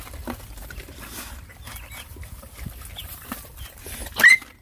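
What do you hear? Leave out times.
Several dogs eating together from one shared bowl: wet lapping, chewing and scattered clicks as their snouts work the food.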